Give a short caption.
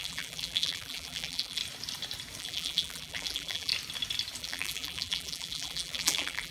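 Chunks of chicken deep-frying in hot oil in a steel wok: a steady sizzle with frequent small crackling pops.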